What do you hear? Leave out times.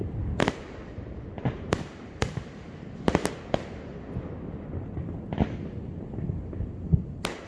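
Fireworks display.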